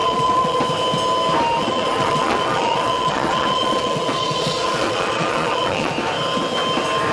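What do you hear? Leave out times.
A live noise-rock duo: heavily distorted electric guitar noise and amplifier feedback with drums, a dense, loud wall of sound. Held whining tones run through it.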